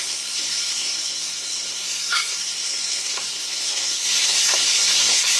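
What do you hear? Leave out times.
Lentils, tomato, carrot and potato sizzling in hot oil in a pot while stirred with a wooden spoon.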